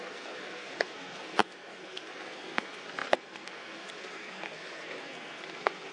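Steady rain falling on forest foliage, an even hiss broken by scattered sharp drips striking leaves, the loudest about one and a half and three seconds in.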